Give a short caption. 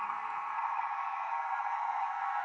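Diesel engine sound of a British Rail Class 158 DMU, played by an OO gauge model train's DCC sound decoder through its small on-board speaker. The engine runs steadily, sounding thin with no deep bass.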